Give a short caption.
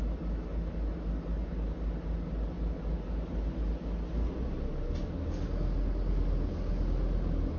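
Scania Citywide articulated city bus's diesel engine heard from inside the passenger cabin, running with a steady low throb.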